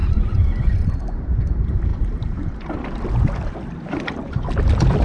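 Wind rumbling on the microphone while a hooked redfin is reeled up to the boat. From about two and a half seconds in there are scattered sharp ticks and crackles as the fish reaches the surface.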